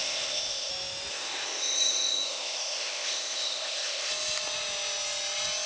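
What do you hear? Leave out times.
Radio-controlled model helicopter flying a circuit: a steady high motor whine over the whir of the rotor blades, the pitch sagging slightly and recovering as it manoeuvres.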